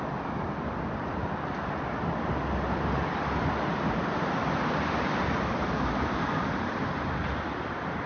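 Road traffic noise that swells for a few seconds as a vehicle passes.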